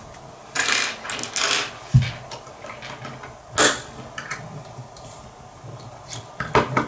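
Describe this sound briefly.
Irregular plastic clicks and taps of K'nex connectors and rods being fitted together and knocked against a wooden table, with a few sharper snaps standing out.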